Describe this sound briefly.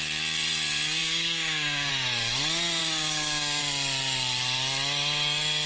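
Petrol chainsaw running at full throttle cutting into a tree stump, its pitch dipping each time the chain bites into the wood.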